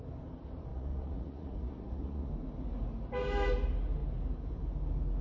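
A single short vehicle horn toot, about half a second long, nearly three and a half seconds in, over a steady low rumble.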